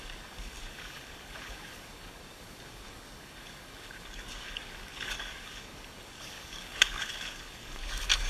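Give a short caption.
A hooked steelhead thrashing and splashing at the water's surface as it is played in and netted.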